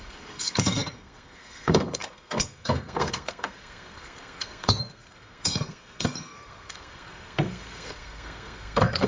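Small scrap metal pieces, bolts and fittings, clinking and clattering as they are handled and dropped into a steel dish and against a pickup magnet. It is a string of sharp knocks, with a few ringing metallic clinks around the middle.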